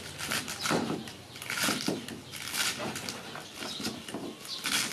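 A cleaver chopping a vegetable on a cutting board: a series of sharp, irregular chops.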